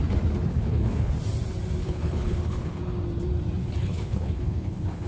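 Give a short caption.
Agora Line city bus with Voith automatic gearbox heard from inside.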